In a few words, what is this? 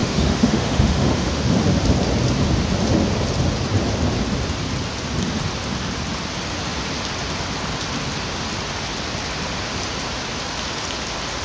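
thunderstorm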